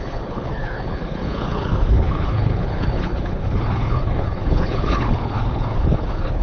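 Motorcycle being ridden at a steady pace: the engine runs evenly under a low rumble of wind and road noise on the microphone.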